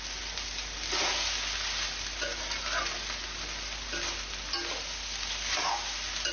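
Rice sizzling as it is stir-fried on high flame in a metal kadhai, with a metal spatula scraping and turning it against the pan; two stronger scrapes come about a second in and near the end.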